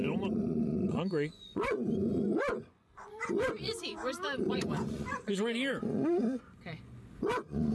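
Farm dogs barking and growling in short, repeated calls close by, over a vehicle engine running steadily underneath.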